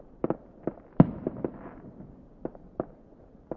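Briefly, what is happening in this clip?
Fireworks going off across the neighbourhood.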